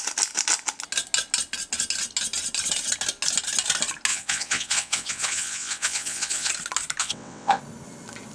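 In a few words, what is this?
egg frying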